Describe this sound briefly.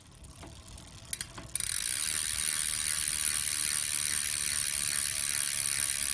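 Freehub of a 2016 Campagnolo Bora Ultra 50 rear wheel ratcheting as the wheel freewheels, its pawl clicks so fast they merge into a loud, steady buzz.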